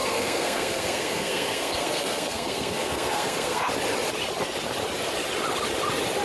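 Surf washing steadily onto the beach, with faint voices of people around. About three and a half seconds in, one short sharp cry stands out above the surf.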